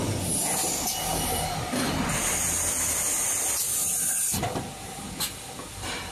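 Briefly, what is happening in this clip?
Compressed air hissing out of an air bottle washer's nozzles in bursts.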